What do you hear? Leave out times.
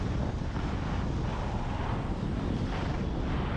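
Wind buffeting the GoPro HERO11's microphone during a fast ski descent, a steady low rumble, with irregular swells of hiss from the skis carving and scraping on the piste snow.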